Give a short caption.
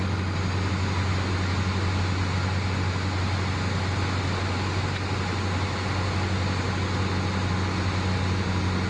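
A single-engine Cessna's piston engine and propeller droning steadily, heard inside the cabin over a constant rush of air, on final approach.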